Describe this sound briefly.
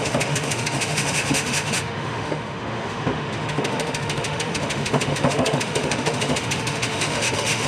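A block plane shaving leftover CNC holding tabs off the edges of Baltic birch plywood parts: a rasping, scraping run of strokes. It comes in two stretches.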